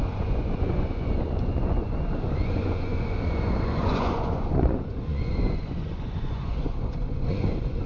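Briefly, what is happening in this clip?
Wind rushing over the microphone of a Kawasaki Z900RS inline-four motorcycle at road speed.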